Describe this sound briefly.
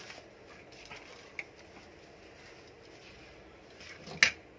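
A few short, light taps and knocks from hands working artificial flowers into a cardboard gift box.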